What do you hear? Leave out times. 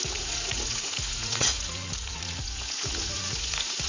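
Chopped onion, carrot and beans sizzling in hot oil in a kadai while a metal spatula stirs and scrapes them.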